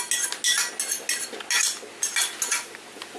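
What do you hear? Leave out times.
A metal fork clinking and scraping against a porcelain plate and bowl as shredded lettuce is pushed off the plate.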